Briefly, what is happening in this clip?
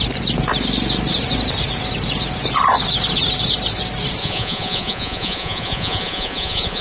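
A brood of jathi kollu chicks peeping continuously in short, high, falling notes.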